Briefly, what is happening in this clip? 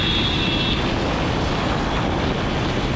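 Motorcycle engine running steadily while riding, with dense rumbling road and wind noise.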